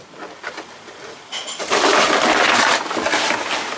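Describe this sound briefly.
A Laser sail's stiff Dacron cloth rustling and crinkling as it is lifted, folded and smoothed by hand, in three longer bursts with quieter handling between.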